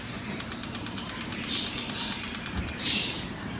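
Gas stove's electric spark igniter clicking rapidly, about a dozen clicks a second for about two seconds, as the burner knob is turned to light the burner.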